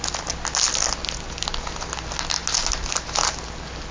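Foil booster pack wrapper crinkling in the hands and being torn open, in uneven bursts of crackling.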